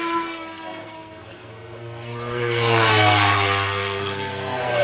Unnamed Road, Derby, UK - british motorcycle grand prix 2005 ... moto grand prix ... ...
british motorcycle grand prix 2005 ... moto grand prix qualifying ... one point sony stereo mic to minidisk ...
England, United Kingdom, 23 August 2005, 14:00